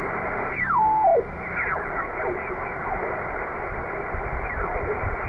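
Yaesu FT-450D transceiver on the 20-metre shortwave band: steady band hiss through its speaker, with whistling tones sliding down in pitch as the dial is tuned across signals, the largest about half a second in and fainter ones after it.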